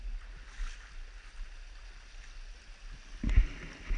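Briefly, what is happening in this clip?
Shallow creek water running over cobble riffles, heard close to the water's surface.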